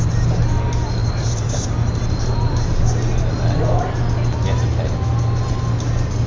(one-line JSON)
{"title": "The College of New Jersey, Pennington Road, Ewing Township, NJ, USA - Outside of a TCNJ Residence Hall", "date": "2013-10-16 04:30:00", "description": "This was recorded outside of The College of New Jersey's freshman Wolfe Hall. It is early evening/mid-day and it is not particularly busy. The ambience is likely from a heating unit or other machinery nearby on campus.", "latitude": "40.27", "longitude": "-74.78", "altitude": "36", "timezone": "America/New_York"}